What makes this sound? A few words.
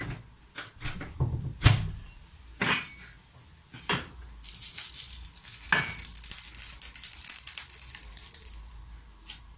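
kitchen pouring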